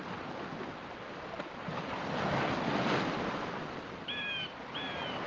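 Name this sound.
ocean waves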